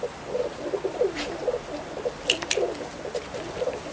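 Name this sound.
pigeon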